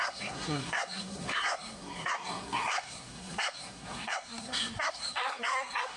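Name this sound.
dog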